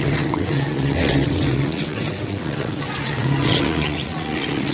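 Bali cow (banteng cattle) eating grass up close, its mouth tearing and chewing the stems in short crunches, over a low steady rumble.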